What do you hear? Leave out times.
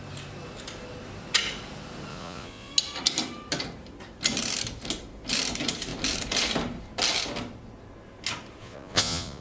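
Bolts being fitted to a steel shelter frame with a ratchet spanner: a few single knocks.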